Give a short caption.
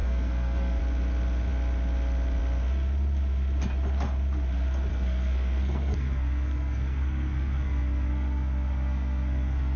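Mini excavator's diesel engine running steadily while it digs, with a few sharp knocks from the bucket and boom.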